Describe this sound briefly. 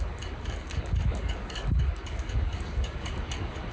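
Binchotan charcoal crackling as it catches fire: sparse small ticks and clicks.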